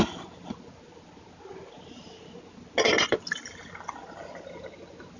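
Bottom-dispensing tea steeper set onto a glass pitcher: a knock at the start and a quick clatter of hard plastic-on-glass clicks about three seconds in as its drain valve opens. Brewed tea then runs out through the valve and trickles into the glass pitcher, faint.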